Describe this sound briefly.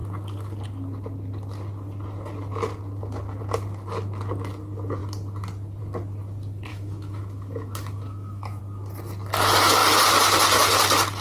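Cats crunching and chewing dry snack food from a bowl, with faint clicks over a steady low hum.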